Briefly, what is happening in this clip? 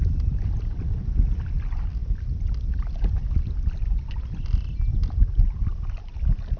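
Canoe under way on a river: paddle strokes and water moving along the hull, with faint scattered drips and splashes, under a steady low rumble of wind on the microphone.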